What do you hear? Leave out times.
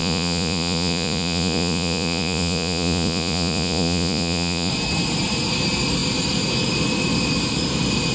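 Boeing 747 freighter's jet engines running at idle: a loud, steady rush with a high, held whine.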